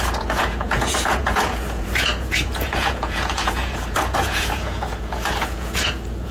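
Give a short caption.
Thin clear plastic bottles and a salad container crinkling and clicking as a painted plastic sculpture is handled: scattered irregular ticks and rustles, over a steady low hum.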